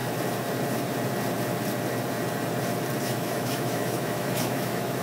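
Steady room noise with a faint hum, like a ventilation fan, and a few faint ticks in the middle.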